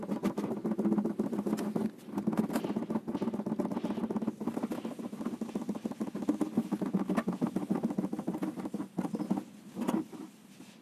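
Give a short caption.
Diesel glugging and splashing as it is poured from a metal jerrycan into the diesel heater's fuel tank.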